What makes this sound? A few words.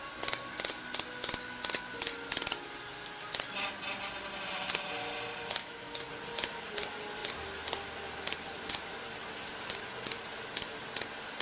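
laser welder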